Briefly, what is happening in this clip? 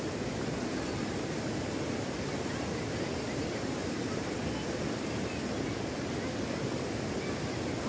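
Shallow stream flowing over stones: a steady, even rush of water.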